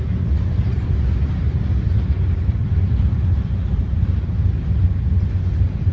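Manifest freight train rolling past at a distance: a steady low rumble of its cars' wheels on the rails.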